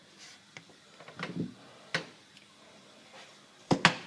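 Light clicks and taps of small plastic items being handled on a workbench, ending in a sharp double knock about four seconds in as the 2-pack Araldite syringe is put down.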